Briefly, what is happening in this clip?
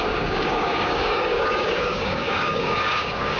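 Westland Gazelle helicopter flying a display pass.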